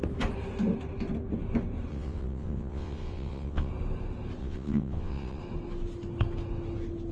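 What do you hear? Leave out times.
A machine's steady hum that slowly drops in pitch, with scattered sharp knocks and rustling from hands working close by.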